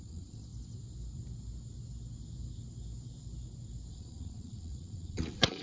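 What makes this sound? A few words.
arrow impact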